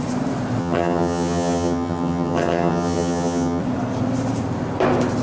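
Chalk drawing on a chalkboard: two scratching strokes, with three sharp taps as the chalk strikes the board.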